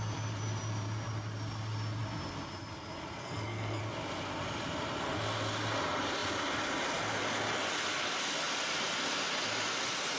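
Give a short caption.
Gas turbine of a 1/5-scale BVM F-16 model jet.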